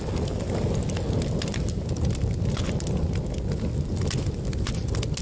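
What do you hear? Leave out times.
Wood fire crackling: irregular sharp pops and snaps over a low, steady rumble of burning.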